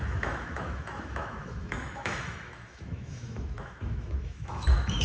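Table tennis rally: the ball ticks sharply off the bats and the table, about two hits a second. Near the end the sound grows louder, with a few high squeaky tones.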